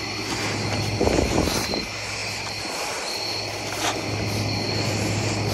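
Crickets chirping in short high trills over a steady low hum, with faint scattered clicks. A brief rustle about a second in, from the puppies being handled.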